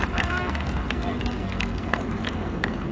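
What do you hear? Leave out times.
Men's voices calling out on an outdoor pitch.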